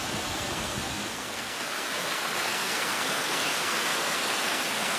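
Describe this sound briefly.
Small waterfall and stream rushing over rocks.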